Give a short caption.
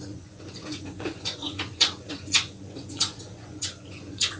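Eating sounds of two people eating chilli chicken and roti by hand.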